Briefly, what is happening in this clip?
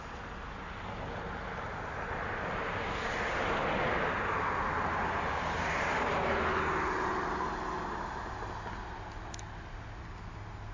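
Traffic driving past on an asphalt highway.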